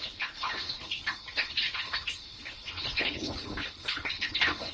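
Cooking oil heating in a wok, crackling and spattering irregularly as the water in it boils off, the sign that the oil is not yet fully hot.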